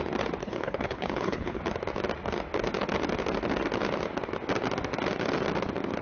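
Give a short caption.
Fireworks bursting overhead in a dense, continuous run of bangs and crackles, with a steady low rumble underneath.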